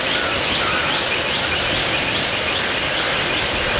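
A steady hiss with faint small-bird chirps repeating over it.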